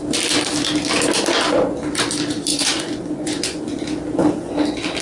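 Sticky notes and paper handled on a table: intermittent rustling and crinkling with light taps.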